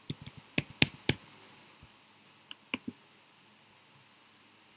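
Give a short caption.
Computer keyboard keystrokes and mouse clicks: scattered sharp clicks.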